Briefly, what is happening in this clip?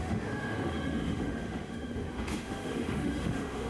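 Train running on the line.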